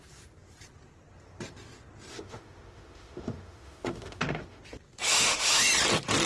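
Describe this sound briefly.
Cordless drill/driver running in several short bursts, driving fasteners into fiber-cement siding window trim, its motor pitch wavering as it loads up.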